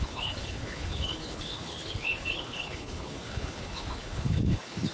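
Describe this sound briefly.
Small songbirds chirping in the background over a steady outdoor hiss.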